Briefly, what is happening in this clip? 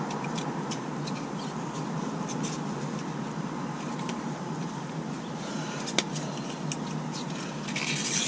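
Hands handling a plastic heater blower-motor fan assembly: scattered rustling, scraping and light plastic clicks over a faint steady hiss.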